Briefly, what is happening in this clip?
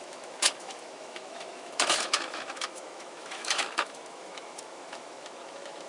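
A long-handled scrub brush scraping and knocking against the inside walls of a plastic IBC tote in irregular strokes.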